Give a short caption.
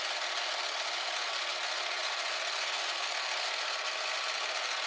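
Model B2227L benchtop metal lathe running, its tool turning down a brass workpiece: a steady, even hiss that holds level throughout.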